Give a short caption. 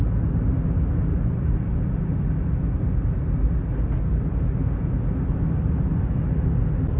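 Steady low rumble of road and engine noise heard from inside a moving car's cabin.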